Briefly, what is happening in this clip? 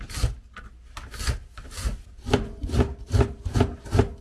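Kitchen knife chopping vegetables on a plastic cutting board.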